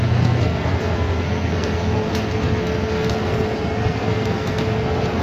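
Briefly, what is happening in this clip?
Interior running noise of a moving bus: a steady drone with a faint whine that drifts slightly in pitch, a low rumble that swells and eases off, and a few brief rattles.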